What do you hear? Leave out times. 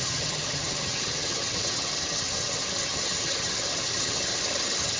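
Green peas sizzling in hot oil in a pot over a gas flame: a steady, even hiss with no stirring.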